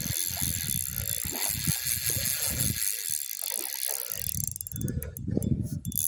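Tsurinoya Jaguar 2000 spinning reel being cranked to retrieve a hooked pike, the turning handle and rotor rattling, with irregular low thumps of handling noise.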